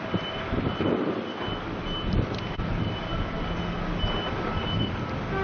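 A vehicle's reversing alarm beeping steadily, about two high beeps a second, over a low machinery rumble. Near the end a short, lower horn-like tone sounds once.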